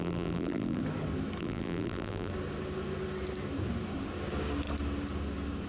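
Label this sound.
hand tools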